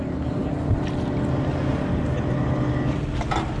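A steady motor hum with a low drone, joined by a single short knock about a second in.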